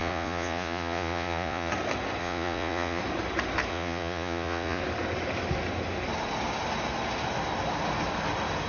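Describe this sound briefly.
Model passenger train running on the layout track: a steady rumble of the cars' wheels on the rails.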